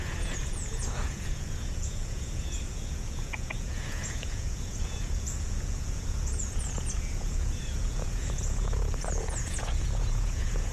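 Countryside ambience: a steady, faint high drone with a few brief groups of very high chirps, over a low rumble.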